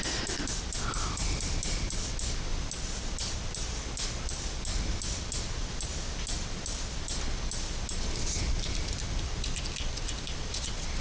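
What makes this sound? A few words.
computer mouse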